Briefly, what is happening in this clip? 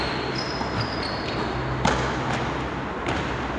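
Basketball bouncing on a wooden court floor in a large, echoing sports hall.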